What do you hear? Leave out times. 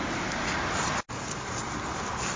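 Steady low outdoor rumble, with faint rustling and crackling of dry grass as a kitten wrestles a gloved hand.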